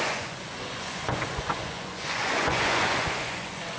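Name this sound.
ocean waves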